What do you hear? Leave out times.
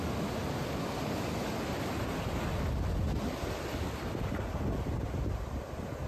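Ocean surf breaking and washing in over shallow water on a sandy beach.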